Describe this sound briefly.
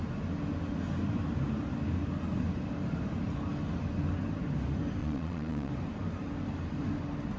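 Interior ride noise of an NYC subway R160A car in motion: a steady low rumble of the wheels on the rails and the running gear.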